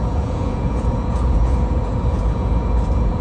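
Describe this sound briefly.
A steady low room hum with a faint whine, over the soft scrape of a paint brush working on canvas.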